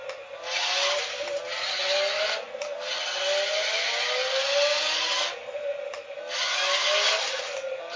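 Small electric drive motors and gearboxes of a 4WD toy RC crawler whining as it drives, the pitch rising again and again with each burst of throttle and stopping briefly about two and a half and five and a half seconds in.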